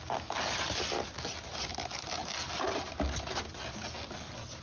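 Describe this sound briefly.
Cardboard box and foam packing rustling, scraping and crinkling as an air purifier is pulled out of its box, with a few sharp knocks.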